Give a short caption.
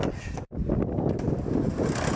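Skateboard wheels rolling on concrete paving, broken by several sharp clacks of the board's tail and deck striking the ground during flip-trick attempts.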